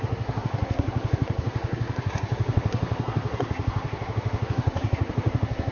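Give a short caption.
Motor vehicle engine running at a steady speed: a fast, even low throb.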